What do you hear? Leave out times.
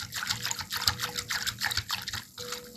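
Silicone whisk beating a thin mixture of milk, yeast and sugar in a glass bowl: quick, continuous splashing and sloshing strokes of liquid.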